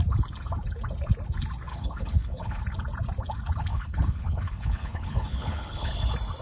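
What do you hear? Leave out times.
A steady high-pitched insect chorus, with the sloshing and trickling of muddy water as two common snapping turtles wrestle in a shallow puddle. A low rumbling noise runs underneath.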